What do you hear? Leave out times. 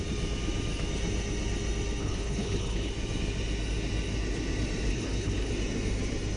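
Bell LongRanger II helicopter's turboshaft engine and main rotor running on the ground, heard from inside the cockpit: a loud, steady rumble with a steady turbine whine over it.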